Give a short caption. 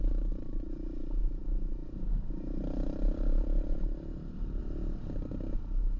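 Dirt bike engine running while riding along a dirt road, its note rising and falling with the throttle.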